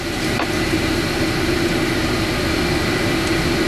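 Steady low hiss and hum of an air traffic control radio feed between transmissions, with one short click just under a second in.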